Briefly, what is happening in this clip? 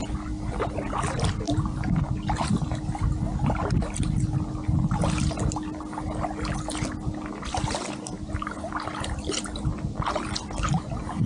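Kayak paddling: the paddle blades dipping and splashing in lake water, with drips and water lapping against the hull, heard close from a camera mounted on the kayak's deck.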